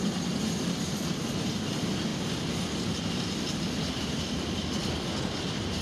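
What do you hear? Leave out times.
Class 66 diesel-electric freight locomotive approaching under power.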